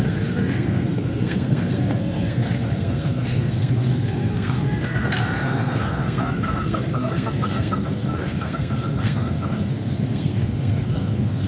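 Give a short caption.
Rural ambience: insects chirping steadily in a high pitch.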